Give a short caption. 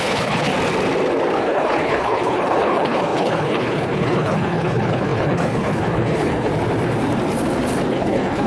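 High-pressure water jets of a PDQ ProTouch automatic car wash spraying against a pickup truck, heard from inside the cab as a loud, steady rush.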